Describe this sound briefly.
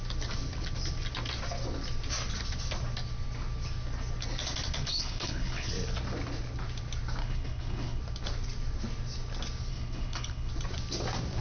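Classroom room noise: scattered light clicks and taps.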